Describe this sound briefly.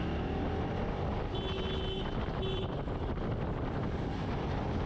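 Motorcycle engine running with road and wind noise while riding through slow town traffic, and a vehicle horn honking.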